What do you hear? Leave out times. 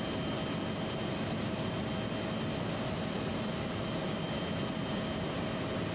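UH-1 Huey helicopter in steady low-level flight, heard from inside the cockpit: the turbine engine and rotor make a loud, unchanging rushing noise with a few steady high whining tones on top.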